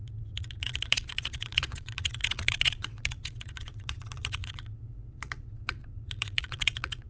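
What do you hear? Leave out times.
Typing on a Geonworks Frog TKL mechanical keyboard with broken-in, lightly lubed Cherry MX Brown Hyperglide tactile switches on a POM plate, under GMK keycaps. The keystrokes come in a fast, steady stream, broken now and then by short pauses.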